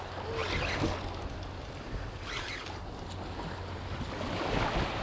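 Wind buffeting the microphone in a steady low rumble, with sea surf washing underneath; the wash swells briefly about a second in and again about halfway through.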